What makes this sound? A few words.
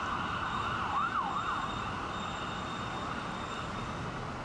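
siren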